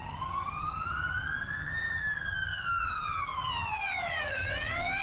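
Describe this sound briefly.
Emergency vehicle siren wailing.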